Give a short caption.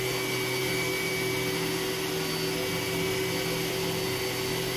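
iRobot Roomba s9 robot vacuum running on its high-power setting while cleaning thick, high-pile carpet.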